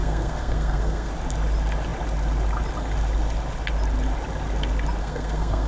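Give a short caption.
Underwater ambient noise heard through a camera housing: a steady low rumble and hiss with an even low pulsing and a few faint clicks.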